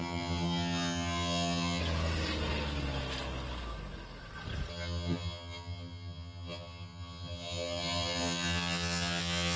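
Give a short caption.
Mahindra Thar's engine revving under load as it drives through deep mud.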